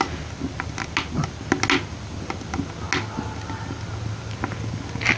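Firewood burning in a popcorn-tin wood stove, popping with sharp, irregular snaps about one a second, the loudest about one and a half and two and a half seconds in. The owner puts the popping down to poor store-bought firewood that barely stays lit.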